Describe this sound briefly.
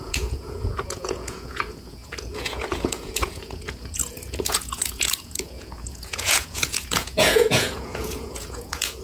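Close-up chewing of a yakgwa, a Korean deep-fried honey cookie with a flaky, crispy crust, heard as many short crunches.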